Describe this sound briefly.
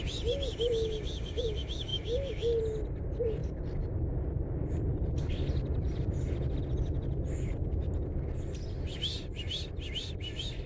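Wild birds calling.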